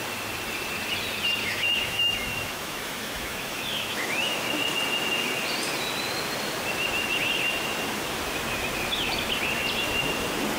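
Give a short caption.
Small birds chirping and calling, with short whistles and a repeated high note, over a quiet outdoor background.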